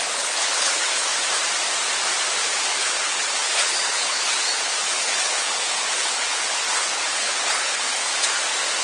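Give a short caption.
Steady, even hiss of forest ambience.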